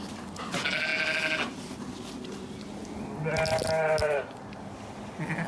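Zwartbles sheep bleating three times, the first call wavering. A sharp knock, the loudest sound, comes about three and a half seconds in, during the second bleat.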